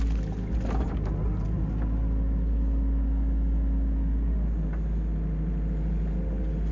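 Diesel engine of a New Holland Kobelco E50.2 mini excavator running steadily, with a couple of short clatters about half a second in and again near the end.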